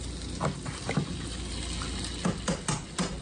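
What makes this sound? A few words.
frying pan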